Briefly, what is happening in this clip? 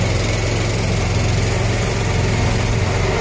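Engine of a small tour boat running steadily while the boat is under way, heard on board as an even hum with a constant rush of wind and water noise over it.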